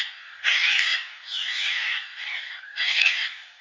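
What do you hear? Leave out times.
Gang-gang cockatoo calling.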